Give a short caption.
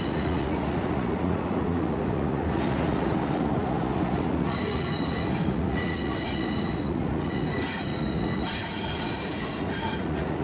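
Double-stack intermodal freight train's well cars rolling past in a steady rumble.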